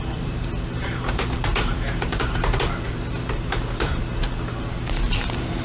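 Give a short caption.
Irregular light clicking of typing on a computer keyboard.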